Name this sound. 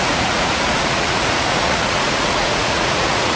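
stream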